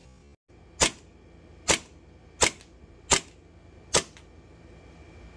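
WE T-Rex Hi-Capa 5.1 gas blowback airsoft pistol firing five single shots, each a sharp report with the slide cycling, a little under a second apart. The last shot comes about four seconds in. The pistol is fitted with 150% recoil and hammer springs.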